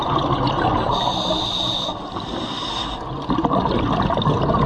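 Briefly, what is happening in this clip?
Scuba diver breathing through a regulator underwater.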